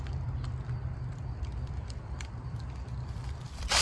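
Footsteps on dry leaves and twigs, as a few faint scattered crackles over a steady low rumble.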